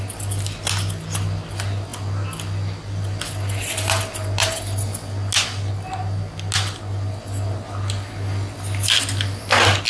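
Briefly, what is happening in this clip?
A thin plastic pry card is worked under the edge of a Huawei Y7 Prime's glued display to separate the screen from the phone's frame.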